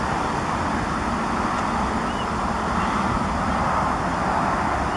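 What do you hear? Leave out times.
Steady outdoor background noise, a broad even rush with a low rumble.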